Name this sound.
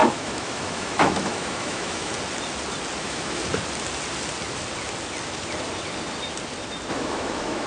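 knocks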